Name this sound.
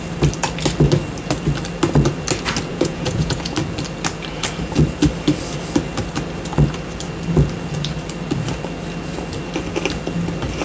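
bottle handling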